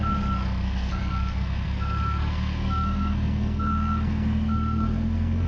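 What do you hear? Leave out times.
2010 Case 580 Super M backhoe loader's diesel engine running under work, its revs rising and falling several times as the machine maneuvers.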